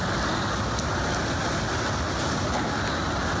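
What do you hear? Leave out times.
Super typhoon wind and wind-driven rain, a loud steady roar.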